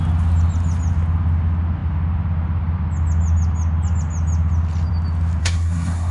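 A golf iron strikes the ball once on a short chip shot, a single sharp click about three-quarters of the way through, over a steady low rumble. Small birds give quick runs of high, falling chirps.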